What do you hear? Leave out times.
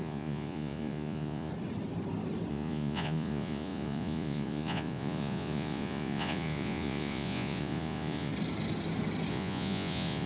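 Steady low hum of a standing train's diesel engine running, slowly growing a little louder.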